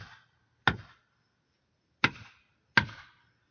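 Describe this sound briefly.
Hammer blows on a wooden board, driving it down so that it fits: five sharp strikes, with a short pause after the third.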